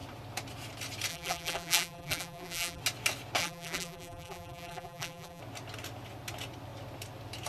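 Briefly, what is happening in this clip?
Light, scattered clicks and taps as a nut is threaded by hand onto the stem of a battery quartz clock motor and the clock is handled.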